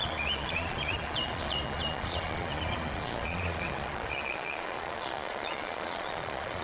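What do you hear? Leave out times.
Small birds chirping in repeated short phrases over a steady rushing background noise.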